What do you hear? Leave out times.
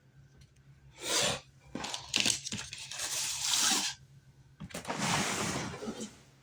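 Rustling and crinkling in several noisy bursts, like plastic being handled close to the microphone.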